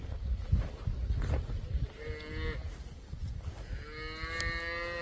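Cattle mooing twice: a short moo about two seconds in, then a longer, drawn-out moo from about four seconds, over a low rumble that is strongest in the first two seconds.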